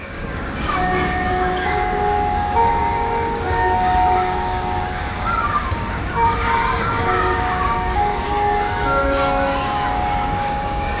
North New Elementary, New Taipei City - School broadcasting
School broadcasting, Zoom H4n+ Soundman OKM II